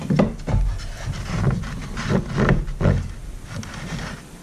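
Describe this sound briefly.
Workbench handling noise from an aluminium outboard piston and tools: uneven knocks, rubs and clicks as the parts are picked up and set down.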